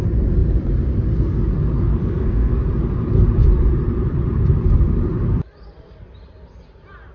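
Muffled low rumbling noise from the phone's microphone pressed against trouser fabric. It cuts off suddenly about five and a half seconds in, leaving faint room tone with a few faint short chirps.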